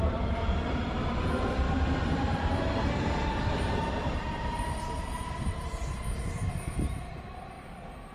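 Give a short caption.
Stuttgart S-Bahn electric trains at station platforms. First comes the rumble of a train pulling away.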